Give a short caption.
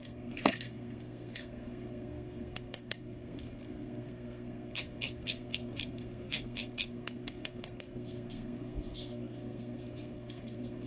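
Small hard-plastic toy accessories clicking as they are handled: a few single clicks.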